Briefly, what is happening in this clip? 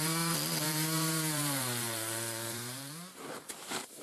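Two-stroke chainsaw running at high revs and cutting through a log.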